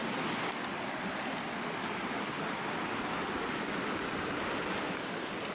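Steady rushing of a mountain stream, a little quieter near the end.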